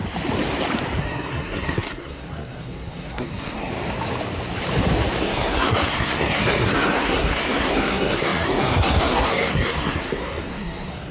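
Surf washing in at the water's edge, swelling twice, with wind buffeting the microphone.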